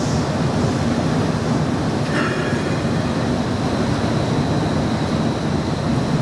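Cabin running noise of a South Lake Union streetcar under way: a steady rumble of wheels on rail with a faint steady high whine, and one short higher sound about two and a half seconds in.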